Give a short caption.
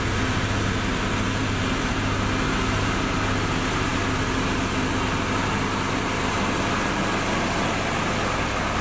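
Heavy diesel engines of road-building machinery (motor grader and road roller) running under load.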